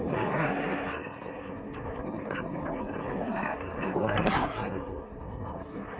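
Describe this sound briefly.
Surf breaking and washing over a pebble beach, with the water sloshing right against the microphone. The wash swells and falls.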